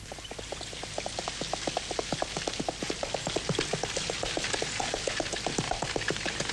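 Horse hooves clip-clopping at a quick trot, starting about half a second in and growing louder as the horse approaches.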